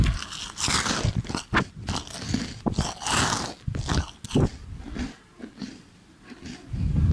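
Close-up wet mouth noises: sucking and lip-smacking in irregular bursts, with a few sharp smacks.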